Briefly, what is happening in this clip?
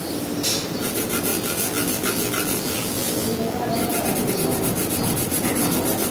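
Red coloured pencil shading back and forth on paper: a faint, steady scratching of pencil lead rubbing the sheet.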